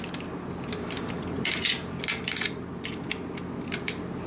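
Light metallic clicks and ticks of a small hex key working the little screws inside the steel receiver of an AK-type airsoft electric gun, turned a little at a time. The clicks come scattered, with a bunch about two seconds in and another near the end.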